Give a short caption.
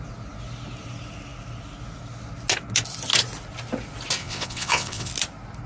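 Handling sounds of a phone unboxing: a few sharp clicks.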